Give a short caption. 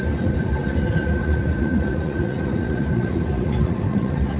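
Cabin ride noise of a New Flyer XN60 articulated bus with a Cummins Westport ISL G natural-gas engine, cruising along: a steady low rumble of engine and road with a thin, steady high whine over it.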